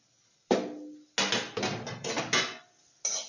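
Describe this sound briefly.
Steel utensils.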